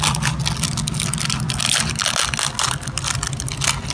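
Crinkling and crackling of a small plastic Orbeez packet handled by a child's fingers as it is torn open and tipped out, with a cluster of louder crackles about two seconds in.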